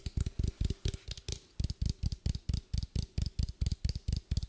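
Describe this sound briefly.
Fast, hard fingertip tapping on a hollow plastic shell close to the microphone.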